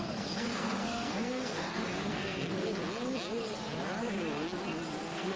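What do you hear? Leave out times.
Several 65cc two-stroke motocross bikes racing, their engines revving up and down in pitch as the riders work the throttles over the jumps and turns.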